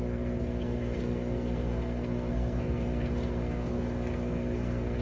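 Reef aquarium's water circulation: water moving through the tank with a steady pump hum.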